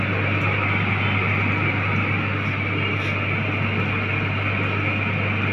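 Chilli-powder oil-mixing machine running steadily: a constant low electric-motor hum under a loud, even hiss.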